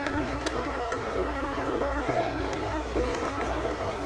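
A utensil clicking and scraping against a ceramic bowl as it mixes a soft, wet pudding-and-pineapple mixture, over a steady low hum. A faint tone slowly rises in pitch through the middle.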